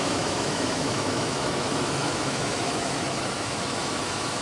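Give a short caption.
Chevrolet Silverado's 5.3-litre LM7 Vortec V8 idling steadily.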